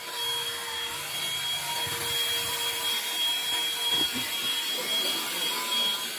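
Handheld AUTO-MATE car vacuum running with a steady whine and hiss while it is moved over car carpet, with a brief knock right at the start.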